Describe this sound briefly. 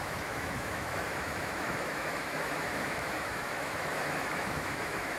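River water rushing steadily over a low weir of stone blocks, spilling in a white cascade into the pool below.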